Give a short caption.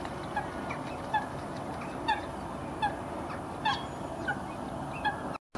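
Geese honking.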